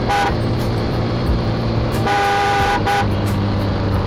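A motorcycle running at a steady speed on the road, with a vehicle horn sounding three times: a short toot, a longer toot of under a second about two seconds in, and a brief one right after it.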